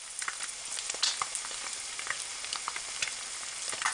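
Frying sizzle: a steady hiss broken by many irregular sharp pops and crackles, the loudest a little over a second in and another near the end.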